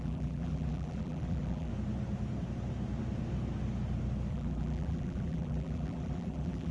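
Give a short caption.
A boat's engine running steadily, heard on board as a low drone with several steady tones, with water and engine hiss over it.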